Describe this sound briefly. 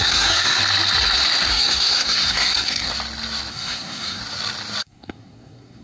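Small electric motors and plastic gearboxes of battery-powered toy train engines whirring and grinding as two engines push against each other on plastic track.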